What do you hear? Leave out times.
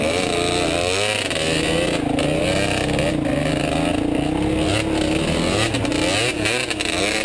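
Dirt bike engine running under throttle, its revs rising and falling continually as it rides a rutted dirt trail, with a few knocks over the bumps.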